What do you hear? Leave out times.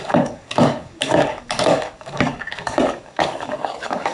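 Metal spoon stirring frozen cubes of goat milk and prickly pear gel in a plastic jug.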